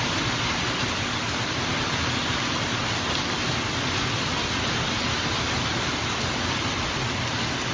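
Rain falling steadily in a thunderstorm, an even hiss.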